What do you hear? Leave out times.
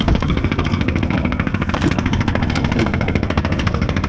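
Small wooden fishing boat's engine running steadily, with a rapid, even chugging.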